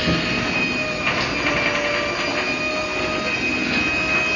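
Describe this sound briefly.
Wiśniowski sectional garage door closing under its MIDO 600 electric operator: a steady motor whine over the rumble of the door panels rolling down their tracks.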